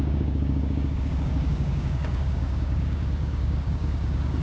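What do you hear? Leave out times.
Harley-Davidson V-twin motorcycle engine running at a low, steady riding pace, its deep drone changing pitch a few times as the speed shifts. Tyres hiss on the wet road underneath.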